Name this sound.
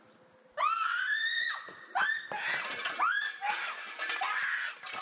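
scream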